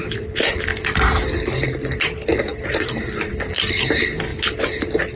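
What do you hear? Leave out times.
Close-up mouth sounds of a person biting and chewing an egg, cheese and chorizo bagel sandwich: chewing with scattered sharp clicks and crunches.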